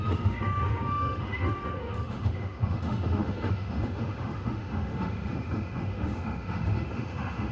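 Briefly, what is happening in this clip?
Recorded sound of a train running on rails: a steady rumble with clickety-clack from the wheels.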